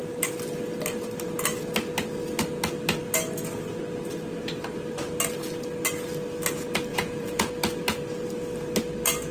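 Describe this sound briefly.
Steel scoop and mesh strainer clanking irregularly against the rim of a large stainless steel noodle pot while noodles are stirred and lifted from the boiling water, over a steady background rush with a constant hum.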